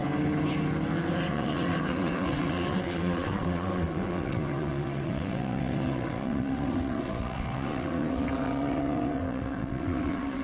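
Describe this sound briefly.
Citroën 3CV race cars' air-cooled flat-twin engines running flat out at high revs.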